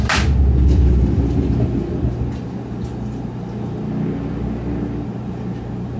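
A sharp click, then a low rumble that swells over the first two seconds and slowly fades into a steady low hum.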